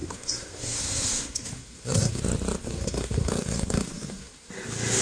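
Torbie domestic cat purring faintly while having her tummy tickled. The purr comes in stretches of a second or two, with short breaks between breaths.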